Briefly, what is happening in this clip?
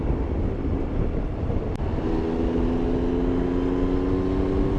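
Triumph Tiger Explorer 1200 three-cylinder engine running at road speed under a steady rumble of wind on the microphone.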